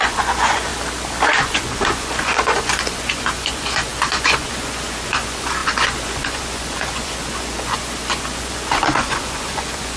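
Irregular light clicks and taps from handling a cardboard ammunition box and its plastic tray of .380 cartridges, with a quick cluster of sharper clicks near the end.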